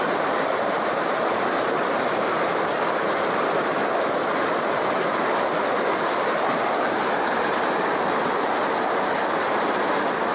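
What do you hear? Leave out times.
Fast-flowing mountain river rushing over rocks and through rapids: a steady, unbroken rush of water.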